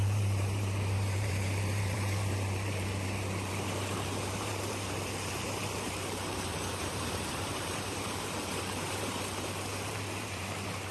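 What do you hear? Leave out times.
Shallow creek water rushing over rocks.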